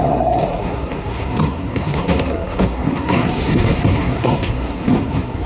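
Roller skate wheels rolling on a concrete slab, a steady rumble broken by several sharp clacks as the skates strike and turn.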